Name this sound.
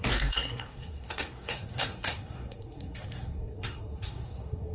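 rifle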